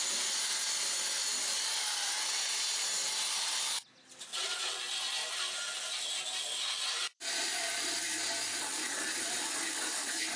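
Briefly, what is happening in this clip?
A steel-wool soap pad scrubbing lightly on the grill's sheet-metal burner tray.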